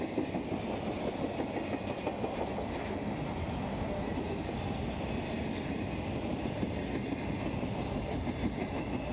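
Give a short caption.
Freight train of empty intermodal well cars rolling past: a steady rumble of steel wheels on rail with clickety-clack over the rail joints.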